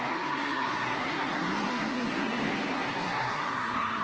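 Pickup truck engines revving hard with rear tires spinning and squealing on pavement as two trucks hooked rear to rear pull against each other. The squeal holds steady and rises slightly in pitch, while the engine note drops back about three seconds in.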